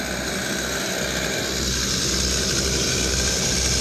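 Go-kart engines running, a steady mechanical drone with a low rumble that grows a little louder about two seconds in.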